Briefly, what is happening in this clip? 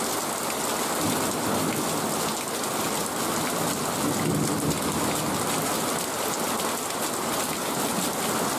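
Steady rain falling on wet ground and puddles.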